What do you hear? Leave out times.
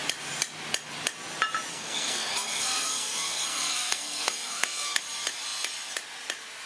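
Hand hammer striking a steel cleaver blade on a small anvil.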